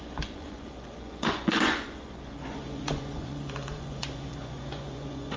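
A shallot dropped through the feed chute of a food processor, landing in the plastic bowl with two sharp knocks in quick succession about one and a half seconds in. A faint, steady low hum follows.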